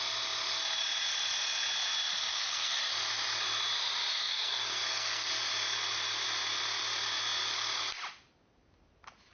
Shaver, Phillips Rotary, In hand and in use.